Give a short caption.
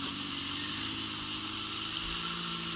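Rock crawler buggy's engine revving up and down in repeated waves under load while it climbs a steep rock ledge, over a steady hiss.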